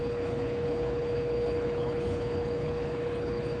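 Steady machinery drone of a drilling rig heard from inside its control cabin, with a constant mid-pitched whine that holds one pitch.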